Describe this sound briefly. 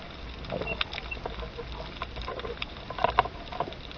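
Underwater ambience through a submerged camera housing: scattered, irregular clicks and crackles over a faint steady hum.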